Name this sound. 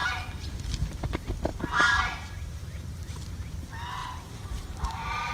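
animal call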